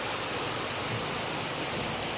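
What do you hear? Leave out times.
Steady rush of a natural waterfall, white water pouring and splashing down rock chutes.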